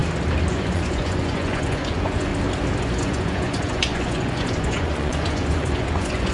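Steady rain falling, with scattered drops ticking and dripping close by, over a low steady hum.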